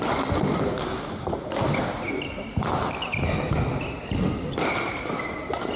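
Badminton rally: rackets smack the shuttlecock several times, and sneakers squeak in short chirps on the court floor between the hits.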